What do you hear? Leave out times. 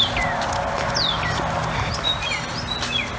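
Small birds calling: scattered short, high chirps, many of them sweeping downward, over a faint steady background noise.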